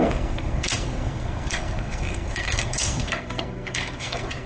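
Metal clinks and light knocks of a Toyota 1ZZ-FE's timing chain and chain guides being handled and lifted off the front of the engine, a scattering of separate sharp clinks.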